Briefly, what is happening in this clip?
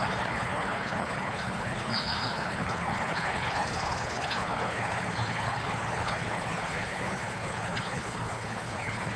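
Short, high bird chirps come and go over a steady outdoor background of low hum and noise.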